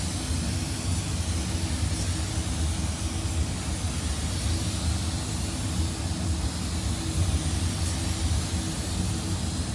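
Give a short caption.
Compressed-air paint spray gun hissing steadily while laying a wet coat of basecoat, the hiss wavering slowly as the gun sweeps back and forth, with a steady low hum underneath.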